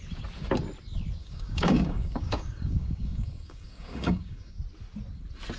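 A canvas backpack is handled and set down in a canoe on a wooden jetty: a series of knocks, scrapes and rustles, the loudest a thump a little over one and a half seconds in.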